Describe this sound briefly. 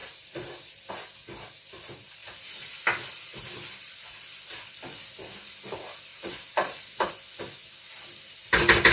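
Spoon stirring rice and vermicelli as they fry in margarine and oil in a granite pan: a steady sizzle with frequent clicks and scrapes of the spoon on the pan.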